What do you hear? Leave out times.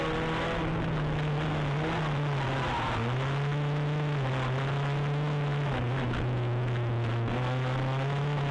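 Rally car engine heard from inside the cabin, running loud at full throttle.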